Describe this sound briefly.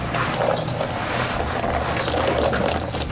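Rustling of a nylon sling bag and its nylon webbing strap, with light clinks of buckle and zipper hardware, as the strap is let out and the bag is pulled on over the shoulder.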